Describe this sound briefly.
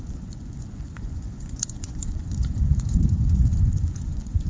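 Bonfire of dry branches burning, crackling with frequent sharp pops over a low rumble that swells a few times.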